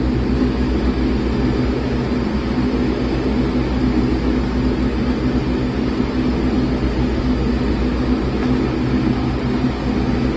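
28-inch commercial shop fan running at full speed: a steady, unbroken rushing drone with a low hum under it.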